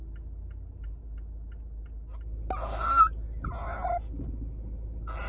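Car turn signal ticking about twice a second, then a toy poodle whining in three short, wavering-pitched cries from about two and a half seconds in.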